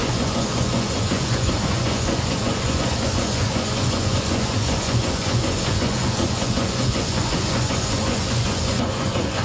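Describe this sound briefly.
Jacquard loom running.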